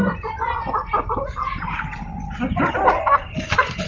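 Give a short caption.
Backyard chickens clucking, with scattered short clicks.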